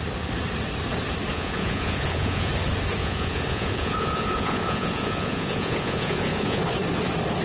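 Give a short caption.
A narrow-gauge steam locomotive standing and hissing steam.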